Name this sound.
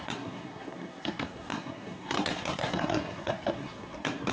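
fireworks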